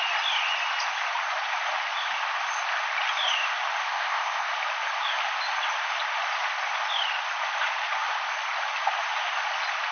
Antietam Creek at Antietam Battlefield, Sharpsburg, MD, USA - The Battle of Antietam
A recording taken on the banks of Antietam Creek just south of the final battle of Antietam.